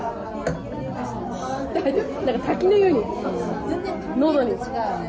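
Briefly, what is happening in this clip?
Chatter of several people talking at once in a restaurant dining room, a steady mix of overlapping voices.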